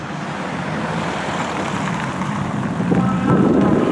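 Ford Mustang Mach 1's V8 engine running at low revs as the car rolls slowly past, getting louder toward the end.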